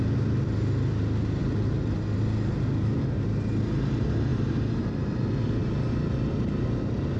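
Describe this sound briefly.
Quad (ATV) engine running steadily while riding, with only slight rises and falls in pitch.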